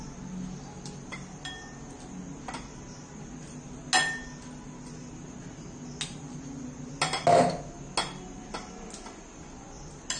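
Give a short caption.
Kitchen utensils clinking and knocking: a serving spoon scraping and tapping against a pressure cooker and a bowl while cooked porridge is dished out.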